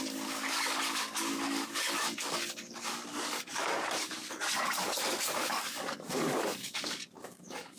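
Cardboard carton and packing being handled and pulled open: irregular scraping and rustling, loudest about three and a half seconds in and quieter near the end.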